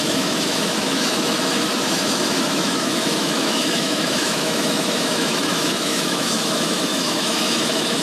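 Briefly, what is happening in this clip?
Claas Jaguar 980 self-propelled forage harvester's V12 engine running steadily under full load as the machine chops standing corn for silage. A loud, even mechanical din with a faint steady hum and no let-up.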